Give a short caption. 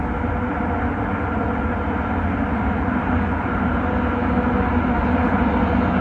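2TE116 twin-section diesel locomotive's V16 diesel engines working hard, hauling a freight train up a grade.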